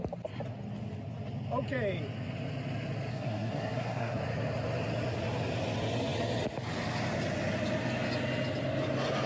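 Heavy dump truck's diesel engine running amid road traffic, a steady drone that grows gradually louder as the truck draws close.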